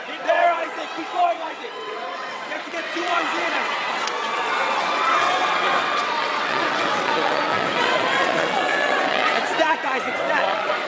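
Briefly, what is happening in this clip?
Crowd hubbub in a busy hall: many overlapping voices talking and calling out.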